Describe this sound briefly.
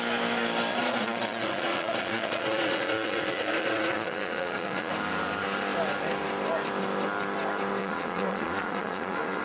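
Electric motor and gear drive of an RC ornithopter giving a steady whine.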